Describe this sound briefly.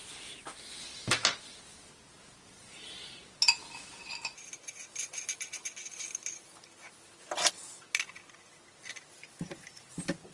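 Metal airgun parts being handled and screwed together on a workbench: scattered clinks and sharp knocks of metal tubes and tools, and a spanner working a fitting on the air cylinder.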